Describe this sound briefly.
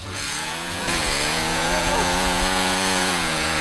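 Small petrol engine of a child's mini ATV quad running and being revved.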